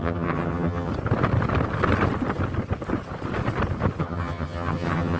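Strong wind buffeting the microphone, mixed with choppy waves splashing and slapping against a small wooden fishing raft in a rough sea, with irregular short splashes throughout.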